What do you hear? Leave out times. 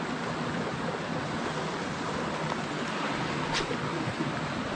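Creek water rushing over rocks in a steady wash.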